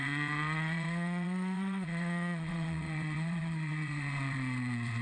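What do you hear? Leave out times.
KTM 144 SX supermoto's 144 cc two-stroke single-cylinder engine under hard riding.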